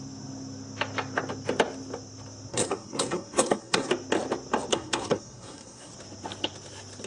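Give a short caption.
Hand ratchet clicking on the fasteners of a car's plastic air cleaner housing, mixed with plastic knocks and rattles as the housing is worked loose and lifted out, in irregular runs of sharp clicks.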